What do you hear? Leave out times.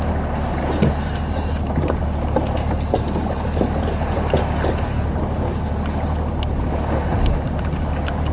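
A small fishing boat's motor running steadily with a low hum, under wind and water noise, with scattered small clicks and knocks of rod and gear handling.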